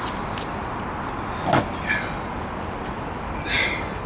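Small hand work on fittings at a van's roof-mounted solar panel: one sharp click about two seconds in, with a few faint ticks before it and a brief rustle near the end.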